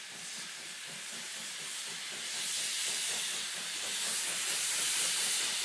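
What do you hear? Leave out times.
Steam locomotive working a passenger train past.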